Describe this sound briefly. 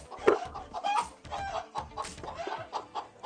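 Hens clucking and calling in short, repeated notes, with a few sharp clicks among them.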